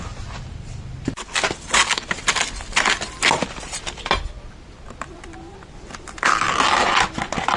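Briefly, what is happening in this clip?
Bamboo shoot husk sheaths being torn and stripped off by hand, in irregular bursts of tearing and crackling with rustling of the loose sheaths between.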